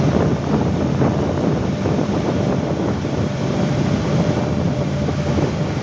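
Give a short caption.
A boat's engine running with a steady low hum, under wind buffeting the microphone and the rush of water past the hull.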